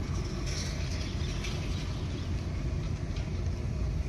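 Car driving, heard from inside the cabin: a steady low rumble of engine and road noise. A single brief click comes just after the start.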